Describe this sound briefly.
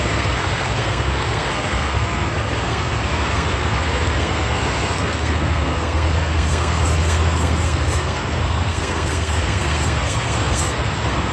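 Steady rushing noise with a low rumble underneath.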